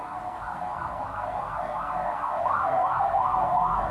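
Emergency vehicle siren with a fast rise-and-fall wail of about two to three sweeps a second, growing louder to a peak past the middle and then fading as it passes.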